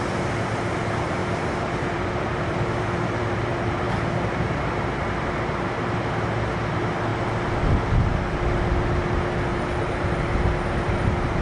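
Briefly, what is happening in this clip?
Kintetsu 1233 series electric train standing at a station, heard inside the car: its onboard equipment gives a steady hum with a held mid-pitched tone.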